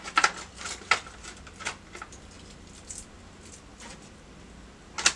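Clicks, taps and light rattling of a clear plastic display case being handled and opened to take out a die-cast model car, several in the first two seconds and another cluster near the end.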